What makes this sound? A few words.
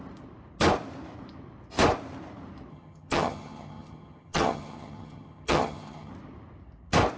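pistol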